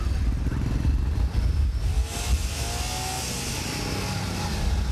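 Low-speed engines of parade vehicles, a side-by-side buggy and a car, driving past close by: a low pulsing rumble, with a rushing hiss as a vehicle goes by about two seconds in.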